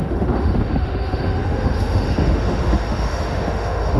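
Diesel-electric locomotive engine running: a steady low rumble with a faint high whine that rises slightly in pitch about two seconds in.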